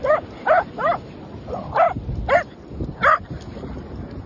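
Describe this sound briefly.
A dog barking.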